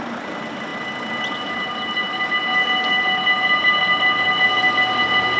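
Dutch level-crossing warning bell ringing with a steady high-pitched tone, growing louder over the first two seconds. The ringing means the crossing has activated for an approaching train.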